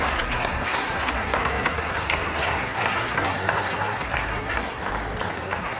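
Audience applauding, a dense patter of many hands clapping that slowly dies away towards the end.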